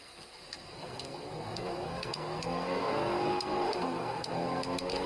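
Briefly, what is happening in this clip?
Police patrol car's engine and road noise building steadily louder as the car accelerates to high speed, the engine pitch climbing with a couple of brief dips.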